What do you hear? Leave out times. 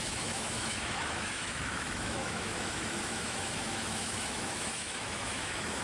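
Steady road traffic passing close by: vans, cars and trucks driving past, their engines and tyres on a wet road making a continuous rushing noise.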